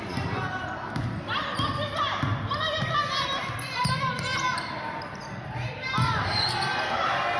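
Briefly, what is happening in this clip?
A basketball being dribbled on a hardwood gym floor during play, a string of bounces, with players and spectators calling out in the large, echoing gym.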